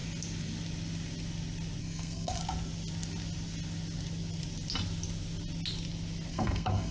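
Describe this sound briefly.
Potato pancakes frying in hot oil and butter in a frying pan, sizzling steadily, with a few knocks and scrapes of silicone spatulas against the pan as the pancakes are lifted out.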